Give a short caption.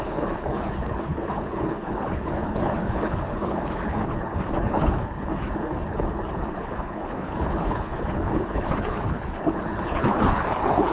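Wind buffeting the microphone of a camera riding along on a mountain bike, over the rolling noise of the ride, with a few small knocks from the trail.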